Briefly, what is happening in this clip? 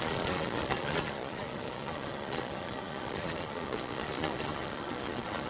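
John Deere 2038R compact tractor's three-cylinder diesel running with a rear-mounted John Deere 665 rotary tiller working the ground, a loud steady mechanical din.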